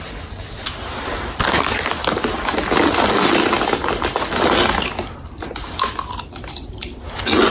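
A bite into a Subway spicy Italian sub held in its paper wrapper, with the paper crinkling; the sharp bite about one and a half seconds in is the loudest sound. Chewing follows, with short mouth clicks in the last few seconds.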